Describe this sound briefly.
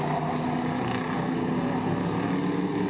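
A tightly bunched pack of hobby stock race cars running together on an oval track. Several engines sound at once, their pitches overlapping and drifting slowly up and down.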